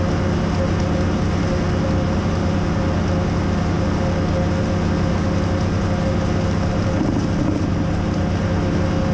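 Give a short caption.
Hydroseeder's engine running steadily at a constant speed while a load of hydraulic mulch slurry is mixed in the tank, a loud, even drone with a fixed hum.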